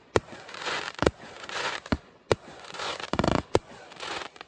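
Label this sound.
fireworks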